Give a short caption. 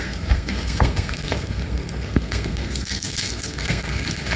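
Paper-and-plastic wrapping crinkling and rustling as a packet is unwrapped by hand, with scattered crackles.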